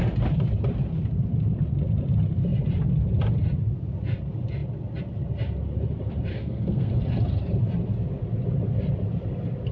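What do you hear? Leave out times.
Car driving along a road, heard from inside the cabin: a steady low rumble of engine and tyres.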